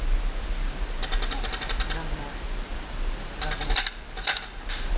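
Paintball markers firing in rapid bursts of about ten shots a second, a run about a second in and another near four seconds, with two louder, sharper cracks just after the second run.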